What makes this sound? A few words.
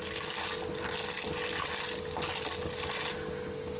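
hand mixing food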